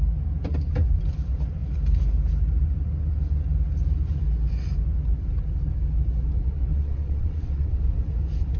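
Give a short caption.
Car or truck driving, heard from inside the cab.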